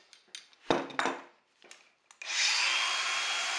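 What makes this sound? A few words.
angle grinder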